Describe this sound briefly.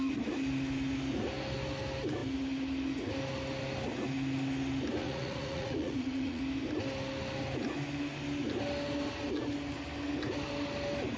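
Original Prusa Mini 3D printer mid-print: its stepper motors whine as the print head traces the part.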